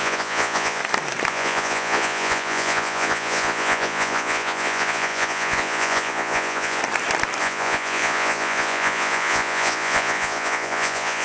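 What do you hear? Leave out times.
Concert audience applauding.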